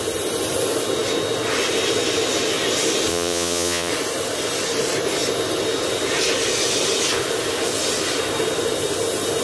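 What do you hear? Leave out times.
Handheld electric spray gun running steadily as it mists cooking oil over a smoker's metal grates to season them. A motor drone with airy hiss, the hiss growing brighter in several short stretches.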